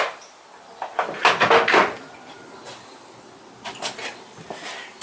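Loose metal bolts clinking and rattling as they are dug through and picked up by hand, loudest in a burst of clatter about one and a half seconds in, with a few lighter clinks near the end.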